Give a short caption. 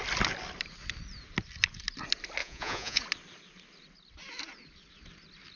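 Small rainbow trout thrashing and splashing at the surface as it is played in on a fly rod, with a run of irregular clicks and knocks.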